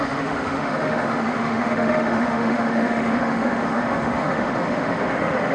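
O-gauge three-rail model train running on the layout out of sight, a steady rumbling hum with engine-like drone tones.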